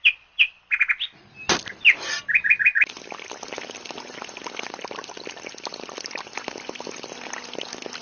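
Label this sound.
water pump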